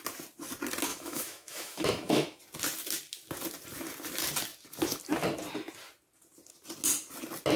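Scissors snipping the packing tape on a cardboard shipping box while the box and its flaps are handled and pulled open: irregular crinkling and rustling with a few sharper knocks, loudest about two seconds in and again near the end.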